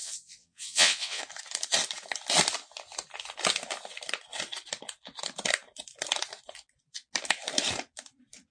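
Foil wrapper of a Pokémon trading-card booster pack being torn open and crinkled by hand: a run of crackly rips and rustles that dies down to a few light clicks near the end.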